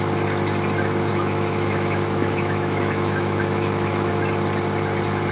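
Steady hum of an aquarium pump and filter, with faint water noise from the tank.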